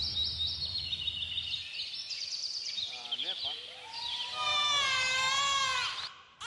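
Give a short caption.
Performance soundtrack.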